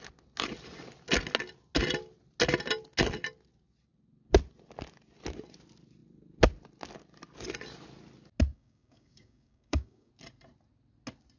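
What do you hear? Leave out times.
A hand hoe chopping into dry earth and dead grass stubble, irregular blade strikes with crunching and tearing of soil and roots, coming in quick clusters early and more spaced out later.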